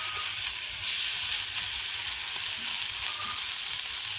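Meat slices sizzling steadily in oil on the hot plate of an electric heat-welding iron used as a griddle.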